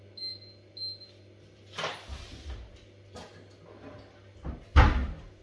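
Induction hob touch controls beeping twice, short high beeps, as the hob is switched on. Then a kitchen cabinet door opening, with rustling and clicks as things inside are moved, and a sharp knock about four and a half seconds in, the loudest sound.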